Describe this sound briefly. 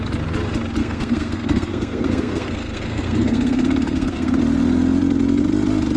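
Two-stroke dirt bike engine of a 2019 KTM 250 XC under way, its revs rising and falling constantly with the throttle.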